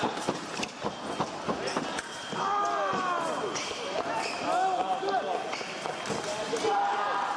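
Sabre fencing footwork: fencers' shoes squeaking and stamping on the piste, with many sharp clicks and knocks from feet and blades.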